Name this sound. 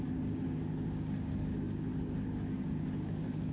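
combine harvester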